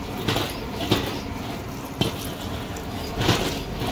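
Eggs frying in hot oil in an iron wok over a gas burner, a steady sizzle, with a metal ladle clinking and scraping against the wok several times.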